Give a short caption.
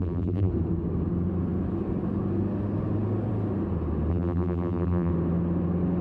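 Steady rumble of a moving road vehicle heard from inside its cabin: engine and tyre noise.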